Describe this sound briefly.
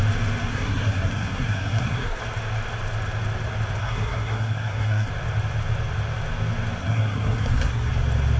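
Tow vehicle's engine running under load while pulling a boat.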